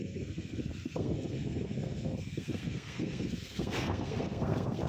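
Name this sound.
wind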